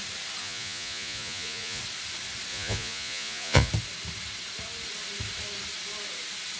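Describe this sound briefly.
Steady hiss with a few scattered knocks and taps from a knife and hands on a cutting board as the skin is cut from a salmon fillet.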